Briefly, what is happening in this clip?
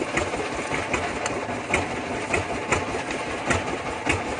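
Fishing boat's engine running steadily, with frequent sharp knocks at uneven intervals over it.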